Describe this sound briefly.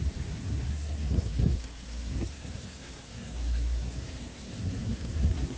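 Jets of a ground-level plaza fountain splashing down onto wet paving: a steady, rain-like spatter. Low rumbles rise and fall underneath.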